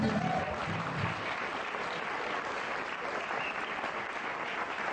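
Audience applauding, with the final guitar chord ringing out beneath it for the first second or so.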